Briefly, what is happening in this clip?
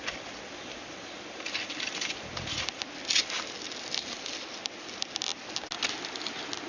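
Scattered clicks, creaks and rustles of a split bamboo stave being bent and handled while a vine cord is tied on as a bowstring, with light steps on wet gravel.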